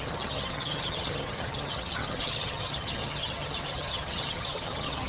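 Many small birds chirping continuously over a low background rumble.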